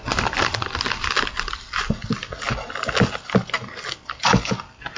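Packaging from a subscription box rustling and crinkling as it is handled, a dense irregular crackle with two sharper knocks about three and four and a half seconds in.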